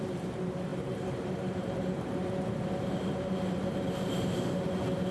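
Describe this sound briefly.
ET22 electric freight locomotive humming as it approaches and passes.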